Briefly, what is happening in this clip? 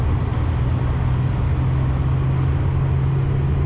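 Datsun 240Z engine running at a steady cruise, a constant low drone that shifts only slightly in pitch, under a steady wash of tyre and wind noise.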